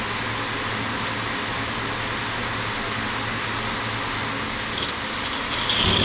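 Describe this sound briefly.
Small metal clicks and snaps of a hand wire stripper/crimper and electrical wire being worked by hand, over a steady low hum.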